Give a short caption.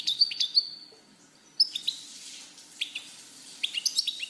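European goldfinch singing.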